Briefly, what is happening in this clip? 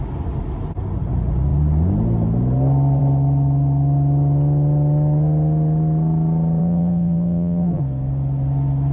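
Camaro's engine and road rumble heard from inside the cabin while driving.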